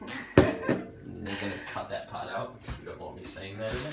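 Indistinct talking and laughter between two people, with one sharp knock about half a second in.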